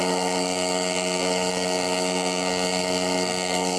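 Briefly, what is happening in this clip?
Steady electrical mains hum with a stack of even overtones and a faint hiss above it, unchanging throughout.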